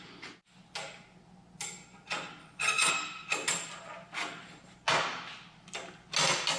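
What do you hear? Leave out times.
Steel bandsaw blade clinking and rattling against the steel tooth setter and welding table as it is fed into the setter's slots.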